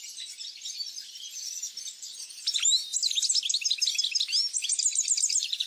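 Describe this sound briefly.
Many small aviary songbirds, finches among them, singing and chirping at once in a dense overlapping chorus of high rapid trills and twitters. It swells louder in several stretches.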